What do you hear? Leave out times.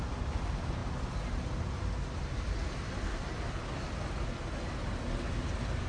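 Boeing 757 jet engines at takeoff thrust: a steady, loud rumble as the aircraft rolls down the runway, lifts off and climbs away.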